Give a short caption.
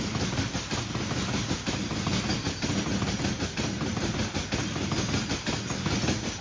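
Covered goods wagons of a loaded Indian Railways freight train rolling past at trackside: a steady rumble of steel wheels on the rails with a continuous clickety-clack of clanks and knocks as the wheels cross rail joints.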